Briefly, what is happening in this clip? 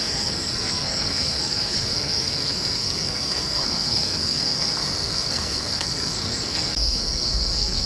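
Steady high-pitched chorus of forest insects, crickets or cicadas, with pulsing trills over a continuous buzz.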